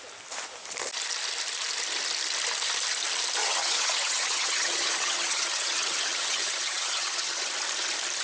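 A small stream running over stones: a steady rush of water that swells in about half a second in, after a few footsteps on the grass.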